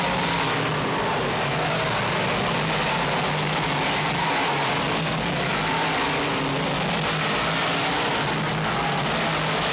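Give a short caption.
A field of big-block dirt Modified race cars racing, their big-block V8 engines running loud and unbroken as the pack circles the track.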